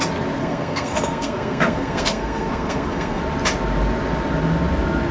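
Running noise of an LEB series 60 electric train heard inside its driver's cab: a steady hum with a faint steady tone, a few sharp clicks, and a low rumble that swells about four seconds in.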